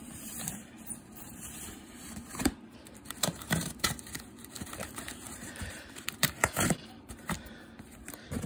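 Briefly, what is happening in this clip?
A cardboard shipping box being opened by hand: packing tape slit with a blade and torn, with irregular scraping and crackling of tape and cardboard.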